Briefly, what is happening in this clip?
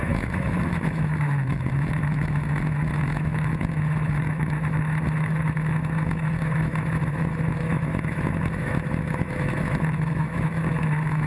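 Off-road rally buggy's engine running hard at a steady pitch as it drives on a gravel road, over a constant rushing noise.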